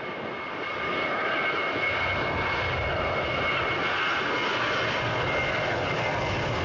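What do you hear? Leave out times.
Jet airliner's engines as it passes.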